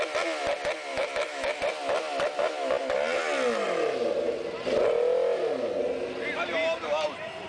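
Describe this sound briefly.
A sport motorcycle with its fairings stripped off, revved hard while standing still: the throttle is blipped over and over, so the engine note swings rapidly up and down.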